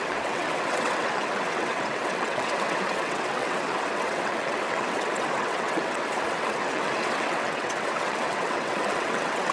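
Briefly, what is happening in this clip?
Shallow mountain river rushing over stones in small rapids, heard close at the water's surface: a steady wash of water with no pauses.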